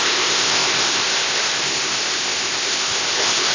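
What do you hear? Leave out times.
Tall waterfall falling steadily: a constant, even rush of water.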